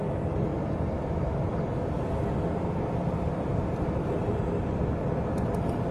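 Steady road and engine noise of a car cruising on an expressway, heard from inside the cabin: a constant low rumble and hum with tyre noise over it.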